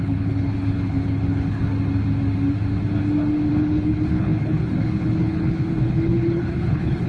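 Steady drone inside the cabin of a Boeing 777-200 taxiing on its engines. It carries a low hum and a clear tone that climbs a little in pitch about halfway through and again near the end.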